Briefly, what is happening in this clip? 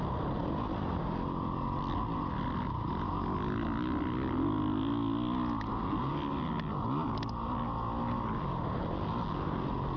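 Motocross dirt bike engine being ridden hard, revving up and down over and over as it climbs and falls in pitch.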